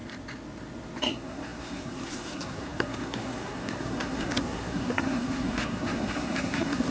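Red wax crayon rubbing back and forth on paper as flames are coloured in, growing louder through the stretch, with a few light taps. A low steady hum comes in under it in the second half.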